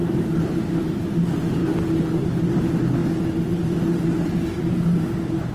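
A Waratah (A set) double-deck electric train passes at speed through the platform, with a steady low hum over wheel rumble. The sound fades near the end as the rear of the train moves away.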